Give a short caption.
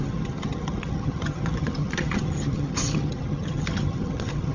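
Plastic wrap and sauce packets on a takeout food container crinkling and rustling as a hand handles them, in scattered crackles and small clicks.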